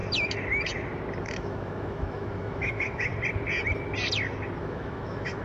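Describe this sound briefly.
Small birds chirping in clusters of short, sharp, high calls, over a faint steady hum.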